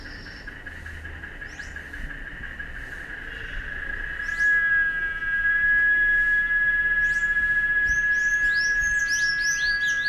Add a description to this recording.
Esta gravação foi feita as 8 horas da manha, no quintal residencial localizado no centro da cidade de Cruz Das Almas Recôncavo da Bahia. O aparelho realizado para a captação de audio foi um PCM DR 40.